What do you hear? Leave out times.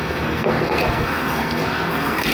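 Several sharp clicks and knocks, irregularly spaced.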